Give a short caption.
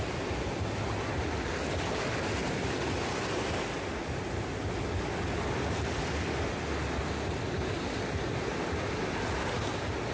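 Sea surf on a sandy beach: waves breaking and washing up the shore.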